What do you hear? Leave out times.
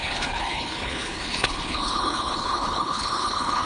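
Utility lighter clicking as it is sparked at a charcoal gasifier's air inlet, over the steady rush of the startup fan pulling air through.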